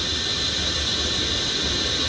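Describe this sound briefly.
Train wheels squealing on the rails.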